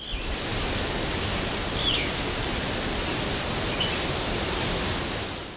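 Steady outdoor field background noise, an even hiss with a thin constant high whine, broken by three faint short chirps about two seconds apart. It fades out just before the end.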